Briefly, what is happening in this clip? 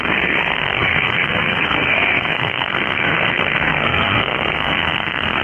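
Icom IC-7300 receiving 80-meter single-sideband with no noise reduction: a steady rush of band noise and static filling a narrow, roughly 3.6 kHz-wide passband, with nobody transmitting.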